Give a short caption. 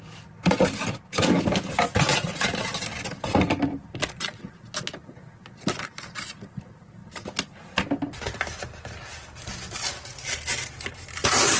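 Cardboard parcel being opened by hand: rustling, scraping and tapping of cardboard.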